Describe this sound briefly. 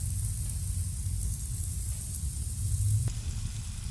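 Flank steaks sizzling on gas grill grates over a low, steady rumble.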